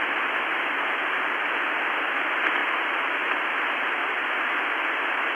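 Steady, even hiss of an open radio voice channel between transmissions, thin like a telephone line.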